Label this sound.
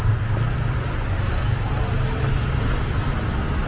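traffic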